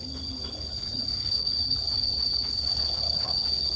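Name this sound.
insect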